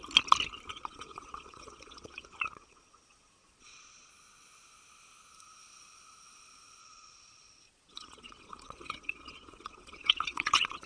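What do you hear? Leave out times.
Scuba diver breathing through a regulator underwater.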